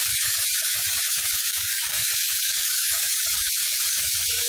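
Chopped onions and tomatoes frying in hot groundnut oil in a frying pan: a loud, steady sizzle with small crackles, flaring up as the tomatoes are tipped in at the start.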